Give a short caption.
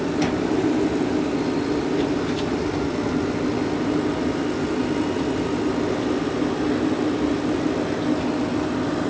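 Diesel engines of a JCB 3DX backhoe loader and a farm tractor running at a steady pitch, a constant drone with a few faint clicks.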